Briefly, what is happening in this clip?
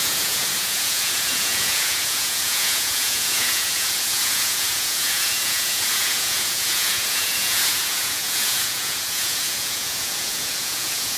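Conveyor car wash tunnel running: the steady hiss and splash of water sprays and foam waterfall curtains pouring over a vehicle, with the tunnel's wash brushes turning.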